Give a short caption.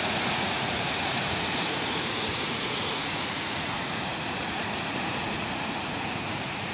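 Ocean surf breaking and washing up a sandy beach.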